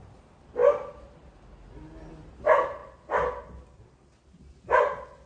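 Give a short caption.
A dog barking off and on: a quick run of four barks, a single bark, a pair.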